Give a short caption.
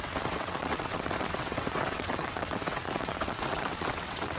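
Heavy rain falling steadily, a dense, even patter of drops striking surfaces.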